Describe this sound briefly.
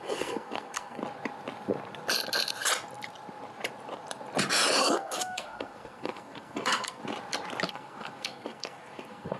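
Close-miked eating of freshwater snails cooked in curry: the meat sucked from the shells in several short, sharp slurps, between chewing and light clicks of the shells. A faint steady hum runs beneath.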